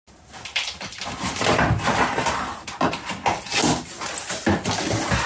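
A large cardboard box being opened by hand: flaps rustling and scraping, with several sharp scrapes and clicks.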